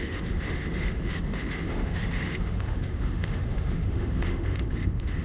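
Spinning reel being cranked, its gears giving a fine rapid clicking whir in two spells, over a low rumble of wind on the microphone.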